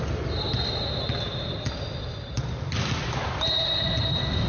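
Volleyball bounced on a hardwood gym floor, a sharp bounce about every half second or so, several times in a row.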